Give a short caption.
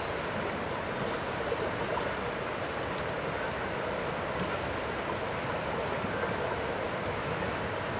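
Steady rushing of a flowing river, with a few faint bird chirps over it.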